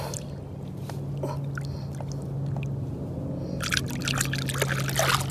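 Water splashing and trickling around a hand and forearm dipped in the water at a boat's side, soft at first and much louder and busier from about four seconds in. A steady low hum runs underneath.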